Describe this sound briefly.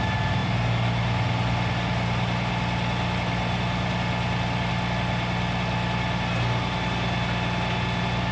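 Caterpillar C13 inline-six turbo diesel engine of a Freightliner M2 truck idling steadily.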